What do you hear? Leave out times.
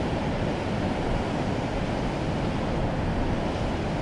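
Urriðafoss waterfall: a steady, full rush of water pouring over rapids, heaviest in the low end, with gusts of wind buffeting the microphone.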